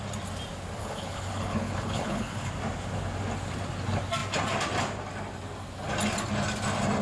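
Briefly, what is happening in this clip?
Diesel engines of a Komatsu PC200 excavator and passing trucks running steadily, with a low hum underneath.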